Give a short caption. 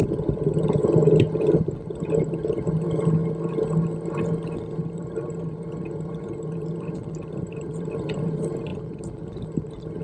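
Brompton Electric front hub motor whining steadily while riding.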